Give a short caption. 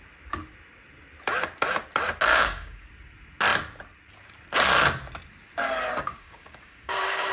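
Cordless drill driving screws into an electrical box: a brief spin-up.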